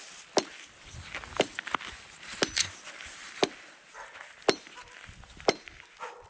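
A hand tool striking frozen pond ice in sharp, evenly spaced blows about once a second, chipping into the ice to check how thick it is.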